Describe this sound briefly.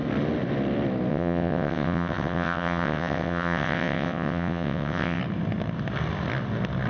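Several racing quad (ATV) engines revving up and down together as they race, their pitches overlapping and shifting.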